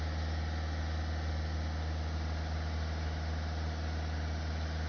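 Large vehicle engine idling steadily, a deep, even drone that neither rises nor falls.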